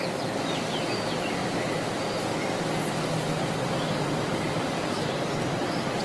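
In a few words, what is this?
background noise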